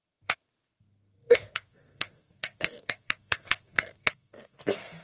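Plastic wall light switches clicked on and off over and over: a single click, then after a pause a quick run of about a dozen clicks.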